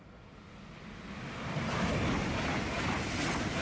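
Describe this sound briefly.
Passenger train passing through a station at speed without stopping.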